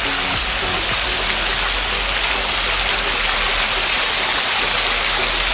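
Fountain water splashing and falling in a steady, even rush.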